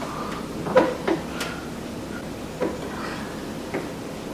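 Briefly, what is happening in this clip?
Side-by-side refrigerator door being opened, with a few light clicks and knocks as things inside are moved.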